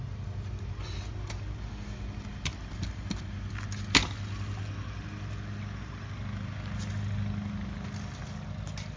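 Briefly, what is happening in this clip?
A steady low motor hum with a few sharp clicks over it.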